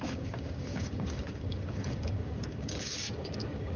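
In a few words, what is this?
handling noise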